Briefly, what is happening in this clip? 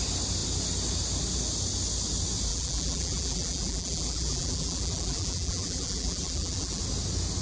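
Steady outdoor ambience: a constant high chirring of insects over a low, even rumble.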